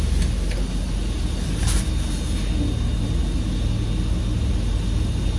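A 2017 Hyundai Tucson's engine idling, a steady low rumble, while the car waits stationary in a drive-through lane.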